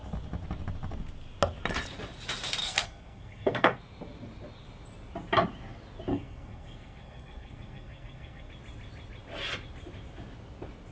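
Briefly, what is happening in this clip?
Hand tools and a board being handled on a wooden workbench.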